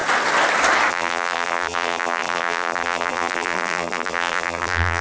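Audience applauding at the end of a talk, starting all at once and tapering off near the end.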